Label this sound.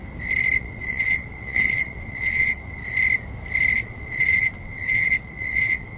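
cricket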